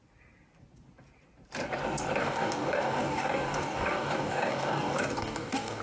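Keurig 2.0 single-serve coffee brewer brewing, a steady mechanical whir with small ticks as coffee streams into a mug. It starts about two seconds in, after a brief silence.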